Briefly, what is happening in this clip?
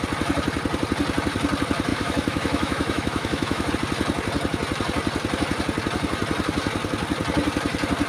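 28 hp single-cylinder diesel engine running steadily under load, driving a portable circular sawmill that is ripping a log into boards.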